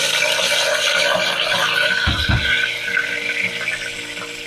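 Curry leaves and whole spices sizzling and crackling in hot oil in a steel pressure cooker, the sizzle slowly dying down. A low knock about two seconds in.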